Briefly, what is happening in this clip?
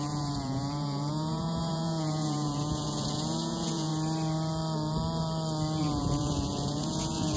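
Husqvarna 545RX brushcutter's two-stroke engine running near full throttle while cutting grass.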